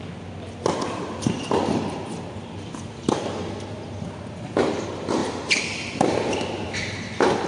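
Tennis rally: racket strikes on the ball and ball bounces on a hard court, sharp hits about a second apart that echo in a large roofed hall. A few short high squeaks of shoes on the court come in the second half.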